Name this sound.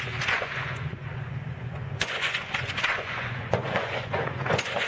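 rifle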